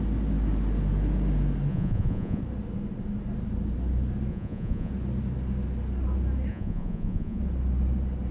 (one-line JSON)
{"title": "Ascolto il tuo cuore, città. I listen to your heart, city. Several chapters **SCROLL DOWN FOR ALL RECORDINGS** - Paysage sonore avec chien et petards aux temps du COVID19", "date": "2020-03-20 13:08:00", "description": "\"Paysage sonore avec chien et petards aux temps du COVID19\" Soundscape\nFriday March 20th 2020. Fixed position on an internal terrace at San Salvario district Turin, ten days after emergency disposition due to the epidemic of COVID19.\nStart at 1:08 p.m. end at 1:40 p.m. duration of recording 30'31''", "latitude": "45.06", "longitude": "7.69", "altitude": "245", "timezone": "Europe/Rome"}